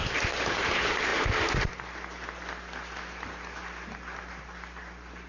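Audience applauding for about two seconds, with one sharp knock standing out just after it begins. The applause then cuts off suddenly, leaving faint room noise with a low hum.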